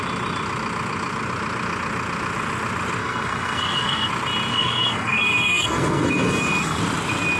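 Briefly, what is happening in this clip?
Manitou Ranger backhoe loader's engine running as the machine reverses.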